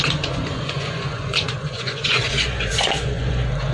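The small paper box of a liquid matte lipstick being opened by hand: a few short crinkles and clicks of the packaging, the loudest about three seconds in, over a low background hum.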